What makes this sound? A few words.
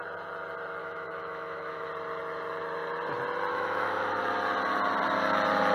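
powered parachute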